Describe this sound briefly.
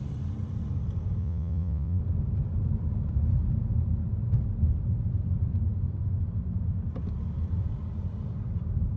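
Car driving, heard from inside the cabin: a steady low rumble from the moving car, with a few faint knocks along the way.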